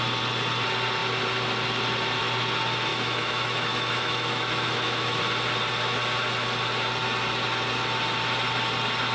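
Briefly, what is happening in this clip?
Metal lathe running under power, its tool taking a steady cut along a turned shaft: an even machine hum with a thin high whine from the drive.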